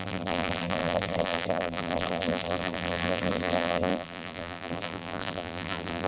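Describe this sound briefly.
Jeep Wrangler engine running as it crawls up rock ledges, rising in a few short spurts where the tires lose traction, with tires grinding over rock.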